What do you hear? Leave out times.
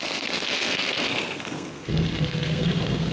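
Hyper Explorer mountain bike riding: tyres rolling and crunching over a metal-grate boardwalk and a gravel trail, with rattle and wind noise on the bike-mounted camera.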